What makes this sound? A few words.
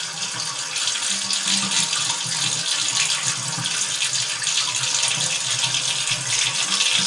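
faucet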